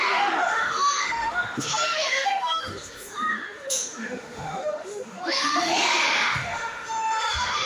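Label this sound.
children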